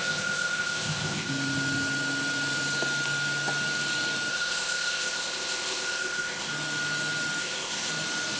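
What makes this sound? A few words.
hammer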